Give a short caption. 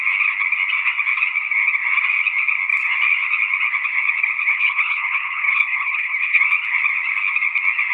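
A dense chorus of tree frogs calling: many overlapping calls merge into one steady, unbroken din, with a higher and a lower layer of pitch.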